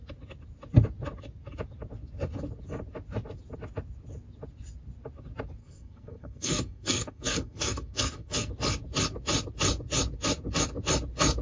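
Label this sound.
ratchet wrench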